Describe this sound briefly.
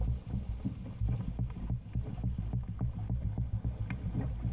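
Loud rushing whitewater of a river rapid around a canoe, a steady deep roar heard close up, with frequent sharp splashes and knocks.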